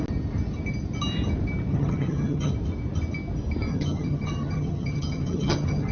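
Cowbells on grazing cattle clinking irregularly in short, light rings over a steady low rumble.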